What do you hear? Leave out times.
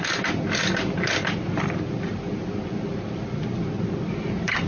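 Hand ratchet wrench clicking as the fork's top cap is tightened down over the new spring.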